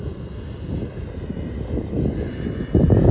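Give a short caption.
Kingtech K-30TP model turboprop engine and two-blade propeller of a radio-controlled aerobatic plane flying past, its whine falling in pitch with each pass.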